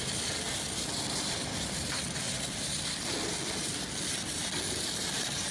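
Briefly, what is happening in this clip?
Steady industrial noise from overlay welding machines laying chromium carbide hardfacing onto steel wear plate, with the hiss of the welding arcs.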